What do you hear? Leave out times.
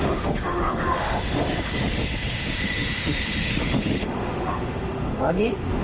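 Wind buffeting the microphone on a fishing boat in rough, choppy sea, a steady low rumble.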